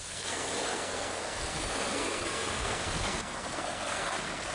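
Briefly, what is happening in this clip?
Small sea waves washing in over a rocky, pebbly shore.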